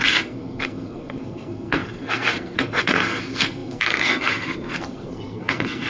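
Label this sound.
metal latch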